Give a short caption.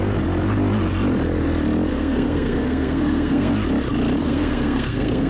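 KTM enduro dirt bike engine running hard over rough trail.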